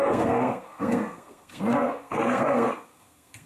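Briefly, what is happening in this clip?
Two Akita Inu dogs, a young adult and a puppy, growling and barking at each other in play.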